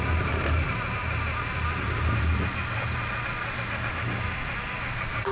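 Parallax Scribbler 2 robot's drive motors whirring steadily as it drives in a figure-eight pattern. A short single-pitched beep sounds near the end.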